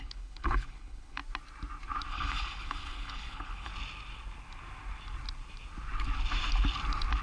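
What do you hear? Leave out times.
Skis hissing and swishing through snow on a downhill run, the hiss swelling and fading irregularly, with scattered small clicks and a steady low rumble underneath.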